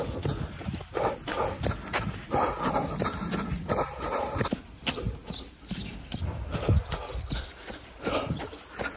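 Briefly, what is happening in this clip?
A runner's footsteps on an asphalt road: a steady, even rhythm of footfalls.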